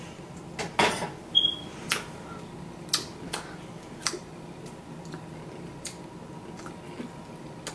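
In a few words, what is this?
clicks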